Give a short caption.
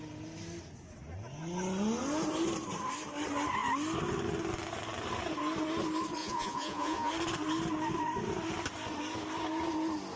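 Drift cars' engines revving hard at high rpm while their rear tyres spin and screech in the slide.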